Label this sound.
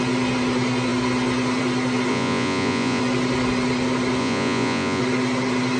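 blender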